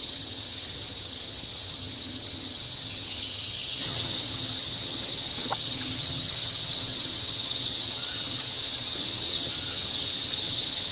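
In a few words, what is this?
insects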